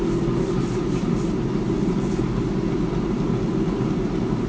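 Klarstein AeroVital air fryer running mid-cook at 200 °C: a steady low whir from its fan.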